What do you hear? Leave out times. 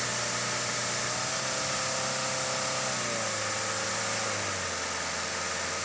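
Mitsubishi Canter 125 truck's diesel engine running, its injection pump just adjusted to cure hard starting.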